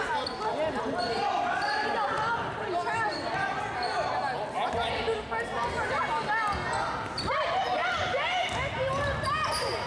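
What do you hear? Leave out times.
Sounds of a basketball game in a large gym: a basketball bouncing on the hardwood floor, sneakers squeaking as players cut and run, and spectators talking and calling out, all echoing in the hall.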